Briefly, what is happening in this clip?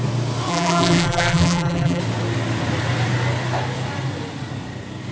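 A motor vehicle passing.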